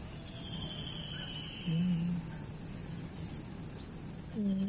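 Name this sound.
cricket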